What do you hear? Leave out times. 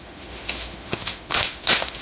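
A deck of oracle cards being shuffled by hand.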